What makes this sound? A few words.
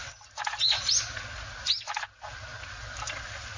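birds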